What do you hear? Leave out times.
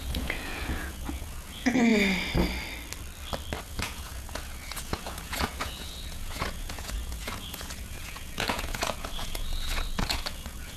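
Tarot cards being shuffled and laid down by hand: an irregular run of soft clicks and taps.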